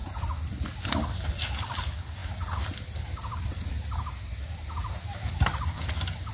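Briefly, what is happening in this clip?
A series of short calls from domestic fowl, with three sharp knocks over a steady low rumble.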